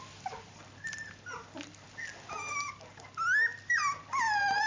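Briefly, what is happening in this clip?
Young Finnish Lapphund puppies whining and squeaking, with many short high calls that slide up and down in pitch, coming in clusters throughout.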